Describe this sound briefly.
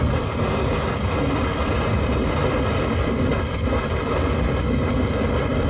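Small handheld torch burning steadily as it heats the inside of a black poly well line to soften it.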